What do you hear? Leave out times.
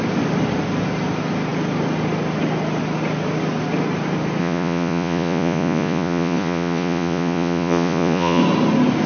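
Badminton rackets striking a shuttlecock in a rally.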